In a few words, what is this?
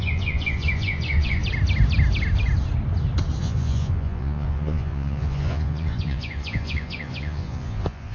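bird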